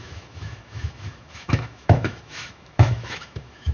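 Wooden rolling pin rolling out a round of dough on a floured wooden work table: a soft repeated rumbling with each pass, and a few sharp knocks, the loudest about one and a half and two and a half seconds in.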